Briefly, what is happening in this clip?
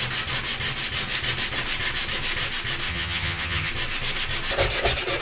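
Hand-sanding a steel part of a glazing point driver held in a bench vise: repeated scratchy rubbing strokes of abrasive on metal.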